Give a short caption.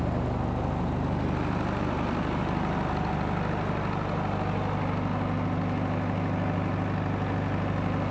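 Kawakenki KK-30 30 kVA silent diesel generator set running, a steady drone from its diesel engine.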